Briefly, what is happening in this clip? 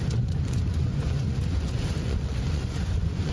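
Inside a car's cabin while driving through a heavy rainstorm: a loud, steady low rumble of the car on the wet road, with rain hitting the windscreen and body.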